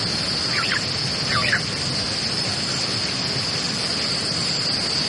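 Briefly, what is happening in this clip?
Steady high-pitched chorus of insects.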